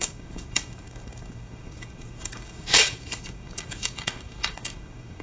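Packaging of an Apple USB power adapter being worked open by hand: scattered small clicks and crackles, with one sharp snap about two and a half seconds in followed by a quick run of lighter clicks.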